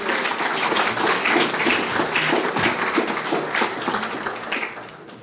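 Audience applauding, a dense patter of many hands clapping that gradually dies away toward the end.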